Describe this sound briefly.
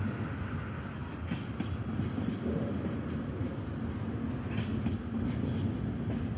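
Freight train of tank cars rolling steadily past close by, a continuous rumble with irregular knocks as the wheels cross the rail joints.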